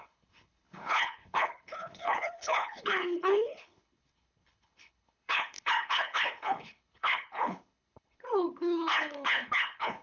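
Pomeranian puppy barking in rapid, high-pitched yappy bursts, with a few longer cries that slide down in pitch, near the middle and again near the end. The barking is frustration at food on the stairs that it cannot bring itself to go down for.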